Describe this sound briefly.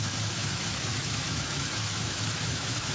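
Vibratory finishing bowl (deburring tumbler) shaking a load of small triangular abrasive media: a steady, dense rattling hiss over a low hum.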